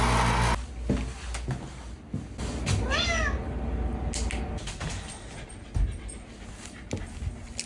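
A tabby cat meows once, about three seconds in: a single short call that rises and then falls in pitch.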